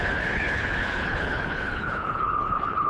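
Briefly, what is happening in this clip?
Loud wind buffeting on an action camera's microphone during a tandem paraglider flight.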